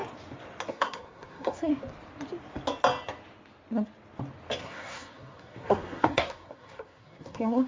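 Hands turning and pressing a ball of dough in a stainless steel bowl, with irregular knocks and clinks against the metal and a brief scraping rustle midway. A voice is heard for a moment at the very start.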